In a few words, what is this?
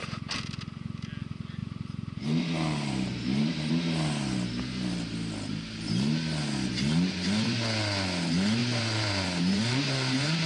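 rally car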